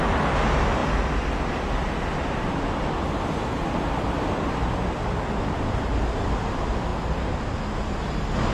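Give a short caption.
City road traffic heard from a moving bicycle: a steady rush of traffic with a heavy low rumble, and vehicles now and then swelling louder as they pass.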